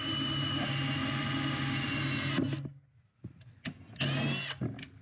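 Cordless drill with a combined drill-and-tap bit running into a steel enclosure panel, a steady run of about two and a half seconds. About four and a half seconds in comes a second short burst that rises in pitch as the drill spins up.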